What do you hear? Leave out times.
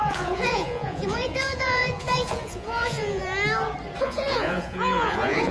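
Young children's voices chattering and calling out, several at once, high-pitched and rising and falling, in a large room.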